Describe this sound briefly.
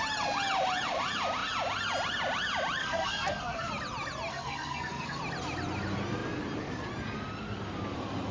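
Several emergency-vehicle sirens sounding over one another.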